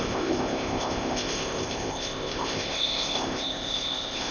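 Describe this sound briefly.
Tobu Railway Ryomo limited express electric train approaching and passing on curved track.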